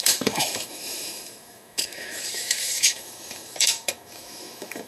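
A tape measure handled against carpet underpad and a stair nose: soft rubbing and scraping as the blade is laid over the pad, with a few sharp clicks, the loudest one just under four seconds in.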